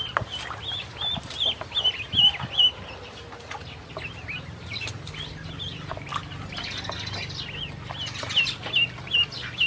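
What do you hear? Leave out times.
A group of ducklings peeping in quick runs of short, high calls, with small splashes and clicks as they paddle and dabble among floating leaves in a basin of water.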